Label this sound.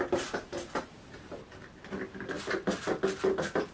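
handling noise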